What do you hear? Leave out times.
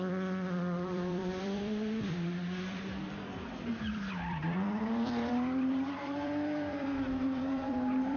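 Rally cars passing one after another at racing speed, their engines revving hard.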